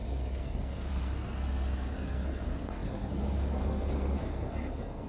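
Car traffic passing on a cobbled street: engines running low and tyres rumbling over the cobblestones in a steady low rumble.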